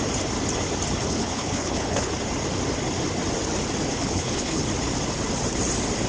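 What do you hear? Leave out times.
Eggs frying in a small pan on a butane camp stove's burner: a steady hiss over a low, even vehicle rumble. There are a couple of faint clicks from the spatula and pan.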